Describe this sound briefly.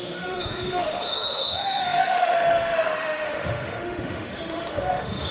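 Live sound of a basketball game echoing in a large gym: a ball bouncing on the hardwood court again and again, with sneakers squeaking and players and onlookers shouting.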